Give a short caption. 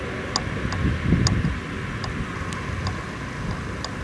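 Wind rumbling on the microphone.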